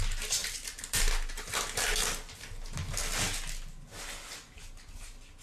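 Trading cards being handled and sorted on a tabletop: papery rustling and sliding of cards in several short bursts.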